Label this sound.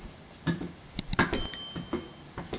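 footsteps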